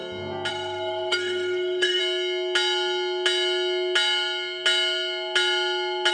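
A bell struck over and over at a steady pace, about three strokes every two seconds, its tone ringing on between strokes.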